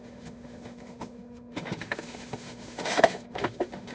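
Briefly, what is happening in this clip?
Room-cleaning noises: irregular knocks, bumps and scrapes as things are moved about and a floor brush works by the wall, over a steady low hum.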